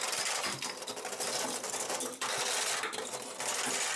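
Toy monster trucks rolling down the bumpy plastic Hot Wheels Monster Jam Stunt Track Challenge ramp, their wheels clattering over its moulded rocks, tyres and potholes. It makes a dense rattle that cuts off sharply near the end.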